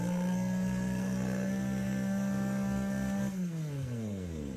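Honda UMK22 two-stroke brush cutter engine held at high revs with a steady, high-pitched note, then the throttle is let off about three and a half seconds in and the revs fall back to idle.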